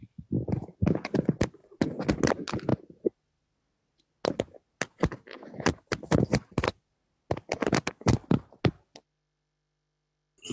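A phone or webcam being handled on a video call, heard through its own microphone: irregular runs of clicks, knocks and scrapes in two clusters, then a single knock near the end.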